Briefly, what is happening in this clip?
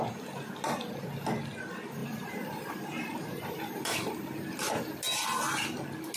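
Flat metal spatula scraping and clicking against a metal wok in irregular strokes while stirring a thick, moist vegetable curry.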